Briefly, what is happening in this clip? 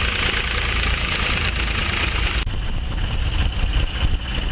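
Vintage International tractor's engine running steadily as it drives slowly across the grass.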